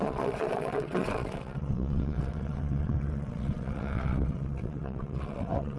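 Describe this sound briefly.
Vinyl-coated wire crab pot rattling and clanking as it is handled and shaken to get blue crabs out, a run of irregular knocks, over a steady low rumble.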